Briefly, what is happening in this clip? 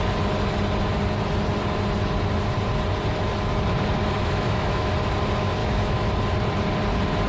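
CLAAS Lexion 750 combine harvester running under load while harvesting soybeans and unloading grain through its auger. It makes a steady, unbroken machine drone with a few constant pitched tones.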